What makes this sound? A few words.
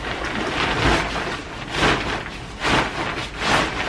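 bedding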